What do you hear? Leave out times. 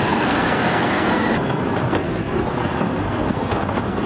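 Inverted steel roller coaster (Battlestar Galactica: Cylon) running fast along its track: a loud, steady rushing noise with no clear rhythm.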